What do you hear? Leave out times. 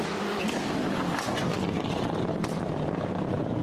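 Rally cars' engines revving hard and shifting up through the gears as they accelerate away, the pitch climbing and dropping again with each shift.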